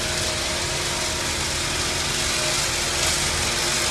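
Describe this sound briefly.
Engine and hydraulics of a tracked ditch-cleaning machine running steadily under load, with a steady pitched hum over the noise.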